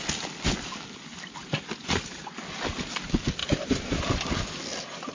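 Woven plastic sack rustling and crackling as hands work it, with many irregular clicks.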